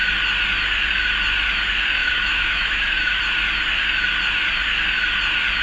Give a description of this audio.
A second recording of the same happening - here inside a large and empty parking area - with all alarm sirenes sounding - somehow orchestral and magic, soundmap d - social ambiences and topographic field recordings